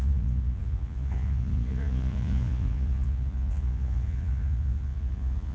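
Busy city road traffic with cars and vans going past, heard as a steady low rumble.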